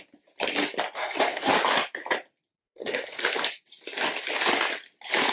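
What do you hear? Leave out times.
A white paper mailing envelope being torn open by hand, the paper ripping and crinkling in about five bursts with short pauses between them.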